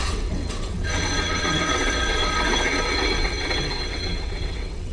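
Telephone ringing: a steady ring made of several high tones, with a short break about a second in, stopping shortly before the end.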